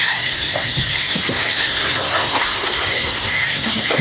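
Water splashing over a steady hiss of wind on open water, as a hooked fish thrashes at the surface near the boat.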